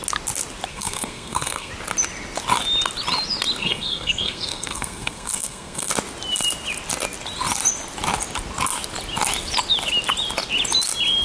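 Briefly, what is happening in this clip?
A hairy caterpillar chewing through a leaf edge.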